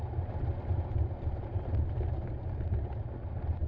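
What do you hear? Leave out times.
Ducati enduro motorcycle being ridden over desert dirt.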